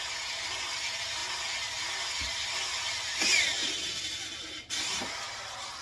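Corded electric drill running under load into a wooden frame, with a loud swell and changing whine about three and a half seconds in. It cuts out for an instant just before five seconds in, starts again, then tails off.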